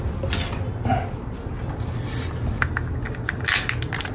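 Dummy brass shells being pressed into the plastic magazine of a toy shell-ejecting Glock replica: a few faint plastic clicks and one sharper click near the end.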